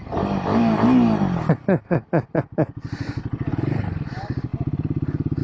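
Royal Enfield Himalayan 450's single-cylinder engine running at low revs, an even, rapid train of exhaust pulses through the second half, with the rider laughing over it.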